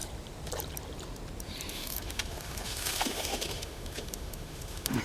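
A hooked flathead splashing at the water's surface in several short bursts as it is held close in at the bank, with small clicks and rustles of line handling.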